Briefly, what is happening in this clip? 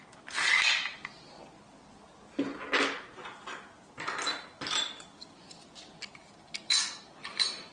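Manual staple gun being handled and loaded with staples.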